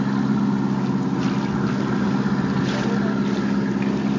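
Steady low drone of a boat engine running out on the water, with a few faint swishes from the choppy water.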